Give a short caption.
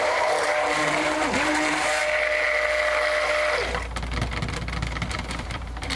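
Cuisinart Smart Stick immersion blender running in soap batter in a plastic pitcher, mixing colourant into the raw soap. It is loudest.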